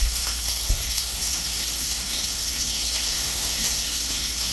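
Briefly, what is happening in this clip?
Seasoned, oil-coated walleye fillets sizzling steadily as they sear in a hot cast-iron pan.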